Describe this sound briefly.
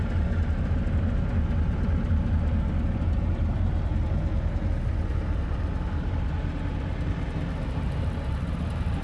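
A 1980 VAZ 2101's 1.2-litre inline-four engine idling steadily.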